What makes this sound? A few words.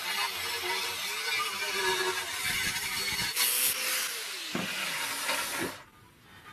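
power tool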